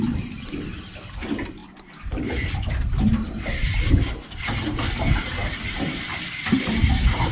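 Water sloshing and lapping against the hull of a small boat, with an uneven low rumble.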